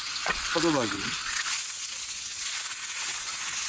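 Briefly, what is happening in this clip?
Thin slices of hanwoo beef sizzling in a hot black steel pan, a steady frying hiss.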